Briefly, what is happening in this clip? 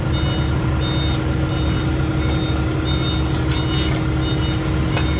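Reversing alarm beeping steadily over the running diesel engines of a dump truck and a wheeled asphalt paver, as the truck backs up to the paver's hopper.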